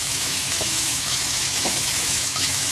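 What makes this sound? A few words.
frying pan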